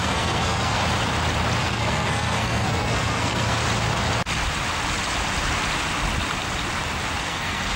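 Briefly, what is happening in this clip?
Outdoor riverside ambience: wind rushing on the microphone.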